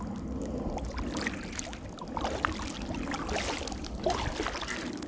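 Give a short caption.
A kayak being paddled.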